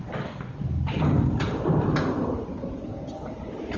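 Automatic sliding glass entrance doors opening, with a low rumble starting about a second in and a few sharp clicks.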